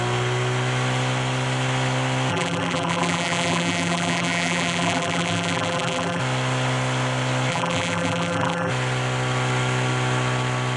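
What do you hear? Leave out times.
Walk-behind lawnmower starting up.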